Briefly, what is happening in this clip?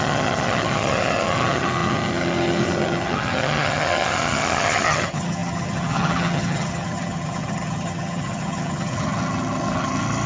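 Drag cars' engines at the strip. First a Ford Maverick drag car's engine revs up and down; after a cut, engines run steadily at the starting line.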